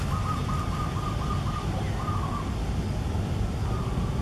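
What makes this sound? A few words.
bird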